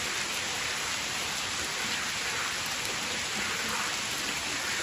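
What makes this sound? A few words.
rain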